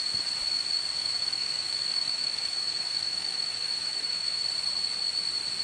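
Tropical forest ambience: an even hiss of running water under a constant high-pitched insect drone.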